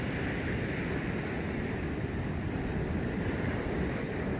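Ocean surf breaking and washing up a sandy beach, with wind buffeting the microphone; a steady rushing noise.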